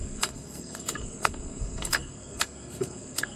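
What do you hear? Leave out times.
Steady high trilling of crickets throughout.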